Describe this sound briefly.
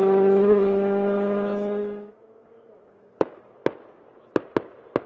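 A rally car's engine runs hard at high revs.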